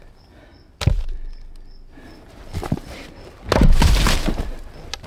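Gränsfors Bruk Small Splitting Axe striking a log with two sharp, loud chops, one about half a second in and one near three and a half seconds in. On the second strike the log splits and a piece of wood flies off.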